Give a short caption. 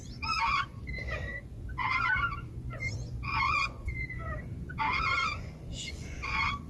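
A swing's hangers creaking and squeaking over and over as the empty wooden seat sways back and forth.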